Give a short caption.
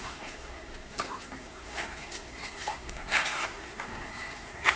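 Soft, irregular rustles, scrapes and light knocks of baked mackerel being turned by hand in a paper-lined metal baking pan, the pan shifting on the stovetop.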